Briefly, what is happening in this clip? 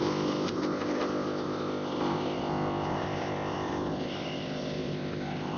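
Gas walk-behind lawn mower started with a pull of the recoil cord.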